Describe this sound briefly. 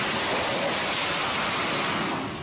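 Carrier fighter jet landing on the flight deck.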